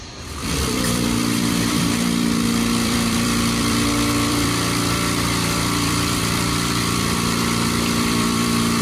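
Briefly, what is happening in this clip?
DJI MG-1P spray drone's pump running during flow calibration, pushing water out through the spray nozzles: a steady motor hum with a hiss of spray.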